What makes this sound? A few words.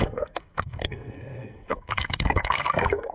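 water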